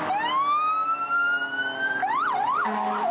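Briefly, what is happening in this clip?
Fire truck sirens wailing, sweeping slowly up and down in pitch.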